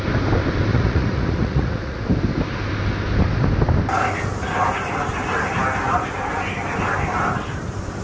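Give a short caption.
A fishing tug running through rough water: a steady low engine hum under rushing spray and wind noise on the microphone.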